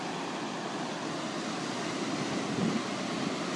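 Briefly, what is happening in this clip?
Ocean surf breaking and washing up the beach: a steady rushing that grows gradually louder.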